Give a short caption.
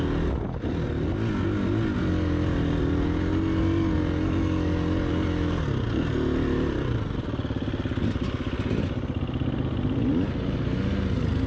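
Dirt bike engine, close up, riding a trail: revving and easing off with throttle and gear changes, its pitch rising and falling again and again, over the rush of wind and tyre noise.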